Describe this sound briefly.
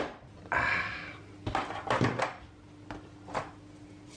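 Microwave oven end-of-cycle beep.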